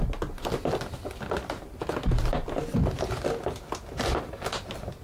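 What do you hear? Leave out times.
Hands handling and seating the foam wing of an E-flite Ultimate 3D model plane while working its locking pins.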